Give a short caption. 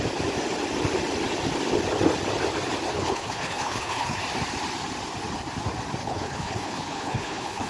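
Ocean surf breaking and washing up the beach in a steady rushing noise.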